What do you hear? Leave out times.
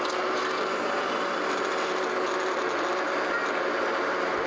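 Immersion blender running steadily as it purées cooked broccoli and potato soup in a steel pot: a continuous motor whir over churning liquid.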